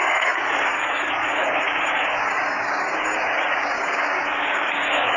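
Steady hiss of an old magnetic-tape recording, with a faint low steady tone under it and a small click about half a second in.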